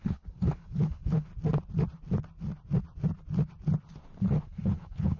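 Fingertips scratching and pumping a fuzzy microphone cover right on the microphone, in fast, deep rubbing strokes about three a second.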